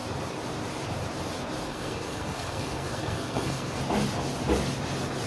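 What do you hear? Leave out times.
Handheld whiteboard eraser rubbing across a whiteboard, wiping off marker writing.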